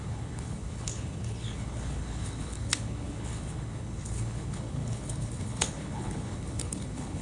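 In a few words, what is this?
jigsaw puzzle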